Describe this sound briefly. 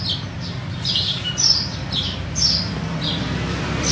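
Small birds chirping.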